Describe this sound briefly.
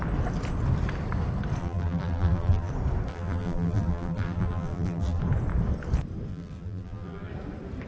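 Footsteps on stone paving with wind rumbling on the microphone while walking.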